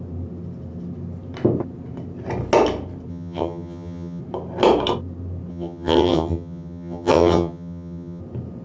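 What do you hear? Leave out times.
Several sharp knocks of wood on the workbench.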